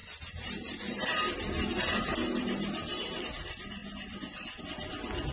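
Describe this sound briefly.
Hand rubbing along the barrel of a Canon air rifle: scratchy rubbing strokes in stretches with short pauses, broken by a few sharp knocks.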